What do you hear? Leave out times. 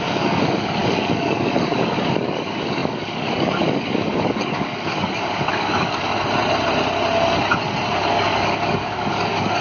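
John Deere 5310 tractor's three-cylinder diesel engine running steadily under load, pulling a two-bottom reversible mould-board plough through hard soil.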